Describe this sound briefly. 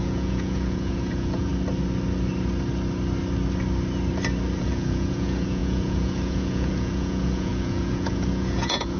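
Steady engine-like drone from water-department machinery working on a burst water main, which sounds like a generator running.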